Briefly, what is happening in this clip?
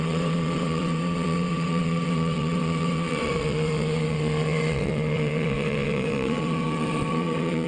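1967 Chrysler 9.2 hp two-stroke outboard motor running steadily at speed.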